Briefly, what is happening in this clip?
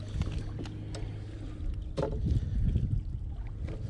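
Scattered knocks and clicks against a small fishing boat's hull as a freshly caught bass is handled on board, over a steady low hum.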